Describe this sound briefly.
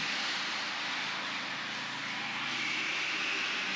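Several radio-controlled cars racing on concrete, their motors whining up and down in pitch with the throttle over a steady hiss.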